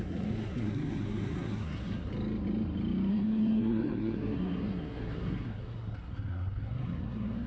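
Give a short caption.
ATV engine under throttle on an off-road ride.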